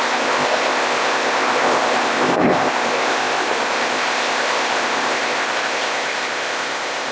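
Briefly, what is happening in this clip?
Steady roar of the Great Falls of the Passaic River, water pouring over the falls.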